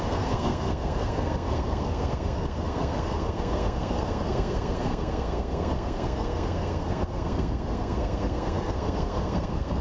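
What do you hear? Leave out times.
Steady rush of wind over a roof-mounted action camera on a Renault Clio 182 at track speed, with the car's engine and tyre noise low underneath.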